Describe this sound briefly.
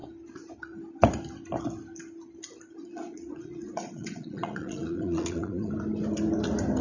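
Hands peeling the skins off boiled bananas: scattered soft, wet clicks and ticks as the peel is pulled away.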